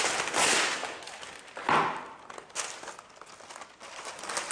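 Baking paper pulled off its roll and torn off: a crisp rustle about half a second in, a sharp snap near two seconds, then a few faint crinkles as the sheet is handled.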